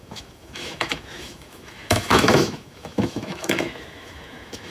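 Rotary cutter and acrylic ruler being worked over fabric on a cutting mat and then set down: a few light clicks and knocks, with the loudest sound a short rasping rush a little over two seconds in and a smaller one just after.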